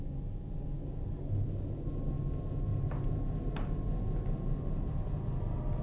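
Low steady rumbling drone, with a faint high tone entering about one and a half seconds in and two short clicks around two and a half and three and a half seconds in.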